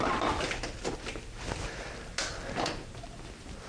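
Hands and hand tools working on engine parts under the hood during disassembly: scattered clicks and knocks, a cluster just after the start and two sharp taps a little past halfway.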